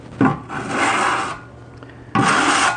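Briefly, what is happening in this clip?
A metal trowel scraping and scooping loose, pudding-consistency grout from a plastic bucket, in four separate scrapes.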